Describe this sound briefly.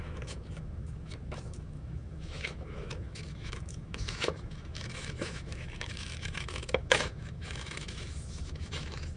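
Scissors snipping through a paper template.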